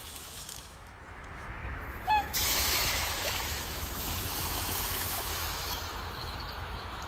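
Ducks landing on a pond, skidding across the surface with a splashing hiss that lasts several seconds, just after a short bird call about two and a half seconds in.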